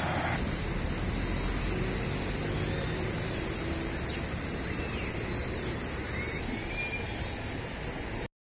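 Floodwater rushing over a submerged low bridge, a steady low rush, under a constant high insect drone with a few short bird chirps. All sound cuts off suddenly just before the end.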